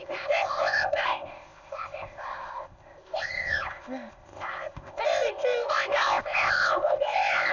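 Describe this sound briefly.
Children shouting and yelling while they play.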